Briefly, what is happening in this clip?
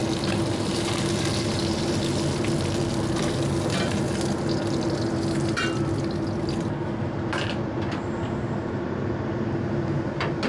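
Pieces of pindang fish frying in oil in a non-stick pan, a steady sizzle, with a wooden spatula stirring, scraping and now and then knocking as the fried pieces are lifted out. A steady low hum runs underneath.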